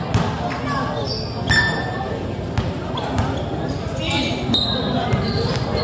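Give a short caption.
Basketball bouncing on a hard court during live play, with irregular sharp thuds of dribbling and passes.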